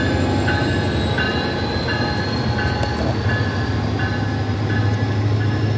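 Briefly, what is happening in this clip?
Amtrak ALC-42 Charger diesel-electric passenger locomotive passing, its engine drone fading as it moves away.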